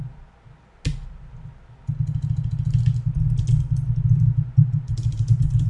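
Computer keyboard typing, with a sharp click about half a second in and a run of light key clicks through the second half, over a loud, fluttering low rumble.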